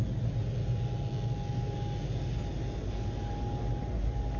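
Engines of a SeaCat high-speed catamaran ferry running at cruising speed underway: a loud, steady low drone with a thin steady whine above it.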